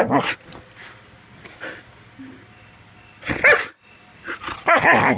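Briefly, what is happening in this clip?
Husky barking in a string of short bursts while playing and roughhousing.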